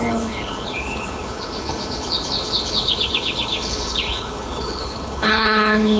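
Honeybees buzzing around an opened hive: a steady buzz at the start, then a louder buzz of a bee close by for about a second near the end. A bird trills quickly in the background in the middle.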